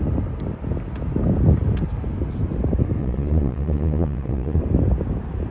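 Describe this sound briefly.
Wind buffeting the microphone: a steady, gusting low rumble with a few faint clicks scattered through it.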